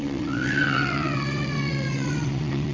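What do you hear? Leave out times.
Samsung WF80F5E0W2W front-loading washing machine in its final spin, the drum and motor keeping up a steady hum.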